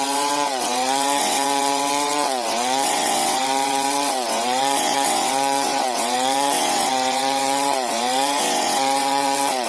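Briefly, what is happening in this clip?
Stihl 070 chainsaw, a big two-stroke, ripping a large log lengthwise into boards.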